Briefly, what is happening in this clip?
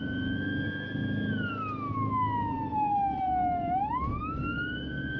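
Ambulance siren sounding a slow wail, heard from inside the cab. Each cycle rises quickly, holds at the top.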